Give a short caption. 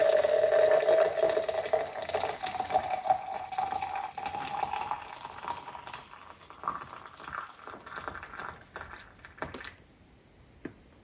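Hot coffee pouring from a steel camp percolator into an insulated tumbler in two long streams.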